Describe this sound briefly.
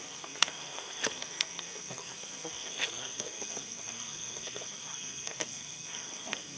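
Crickets chirring steadily, with a few scattered sharp clicks and light footsteps of someone walking.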